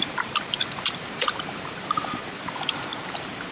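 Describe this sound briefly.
Computer keyboard keys clicking faintly at an irregular pace as a line of code is typed.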